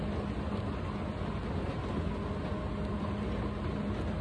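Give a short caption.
Tokyu 8500-series electric train running at steady speed, heard from inside the car: a continuous rumble of wheels on rail with a steady motor hum.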